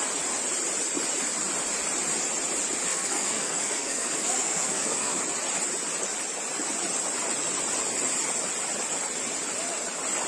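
Steady, even rush of shallow floodwater flowing, with no single splash standing out.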